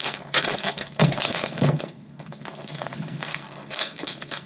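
Hard plastic graded comic book cases being handled and swapped: irregular clicks, knocks and plastic rustling as one slab is set down and the next picked up.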